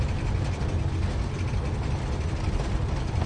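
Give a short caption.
Sports car driving, its engine a steady, deep low rumble.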